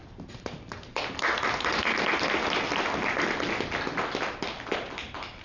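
Audience applauding: a few scattered claps about half a second in quickly build to a full round of applause, which then thins out and dies away near the end.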